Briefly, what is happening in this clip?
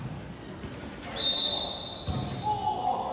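Indoor football match in a large echoing hall: players shouting and calling to each other, with occasional thuds of the ball being kicked or bouncing.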